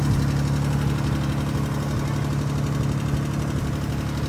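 1946 Dodge Power Wagon's flathead six-cylinder engine idling steadily, freshly tuned up with new points, condenser, cap, rotor and spark plugs.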